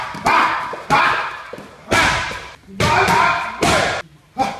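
Gloved punches and kicks landing hard on Thai pads, about six strikes at an uneven pace, each with a slapping crack followed by a fading echo from the large room.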